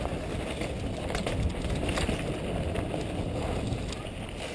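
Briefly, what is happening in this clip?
Mountain bike descending a dry dirt singletrack: knobby tyres rumbling over the trail and the bike rattling.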